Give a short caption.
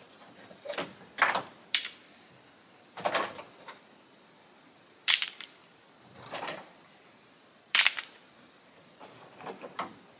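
Steady high-pitched drone of insects.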